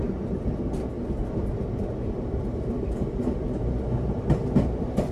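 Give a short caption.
Passenger train coaches rolling out of a station and picking up speed, heard at an open coach door.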